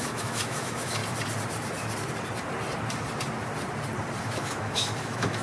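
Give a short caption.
Microfiber cloth rubbing over plastic engine-bay trim.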